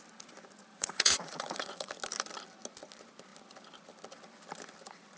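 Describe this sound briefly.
Gloved hands handling the parts and case of an old Weller soldering station.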